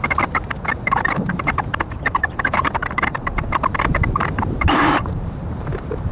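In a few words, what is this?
excavator engine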